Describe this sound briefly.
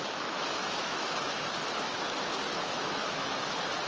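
Fast-moving floodwater rushing steadily across a flooded road.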